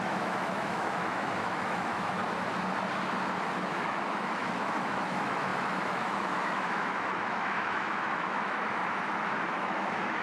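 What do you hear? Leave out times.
Steady freeway traffic noise: an even wash of tyre and engine sound with no single vehicle or event standing out.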